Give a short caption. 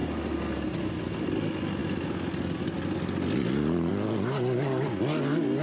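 Suzuki Hayabusa's inline-four motorcycle engine being ridden off-road, revving up and easing off over and over as the throttle opens and closes. Several sharp knocks sound through it.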